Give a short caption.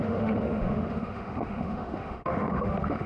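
Sea water sloshing and gurgling, with scattered knocks and clicks, broken by two brief drop-outs.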